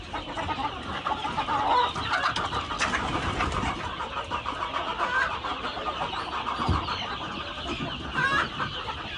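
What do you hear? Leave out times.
A flock of Fayoumi chickens clucking and peeping steadily.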